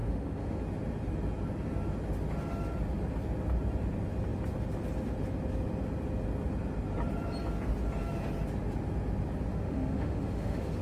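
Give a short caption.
Steady low rumble and hum of a ship's engines and machinery heard from the bridge.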